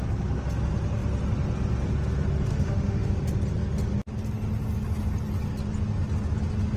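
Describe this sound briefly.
Diesel truck engine running steadily on the road, a dense low rumble with a steady hum.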